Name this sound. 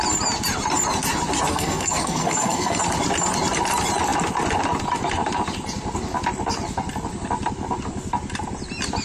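diesel engine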